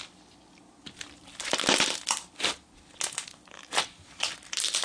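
Thick slime packed with jumbo foam balls being pressed flat by hand, crackling and popping in quick clusters. The loudest run comes about two seconds in, with more bursts through the second half.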